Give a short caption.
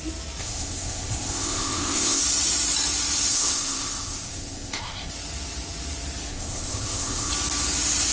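Pork chops sizzling on the hot plate of an electric indoor grill as they are laid on with tongs, the sizzle swelling and easing several times.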